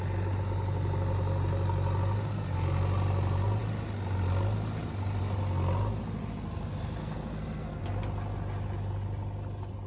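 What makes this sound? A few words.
backhoe loader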